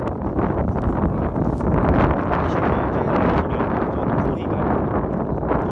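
Wind buffeting a handheld phone's microphone: a loud, steady rumble.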